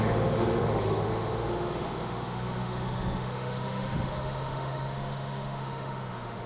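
Pickup truck driving away after passing close by, its engine hum steady in pitch and fading, gone about five and a half seconds in.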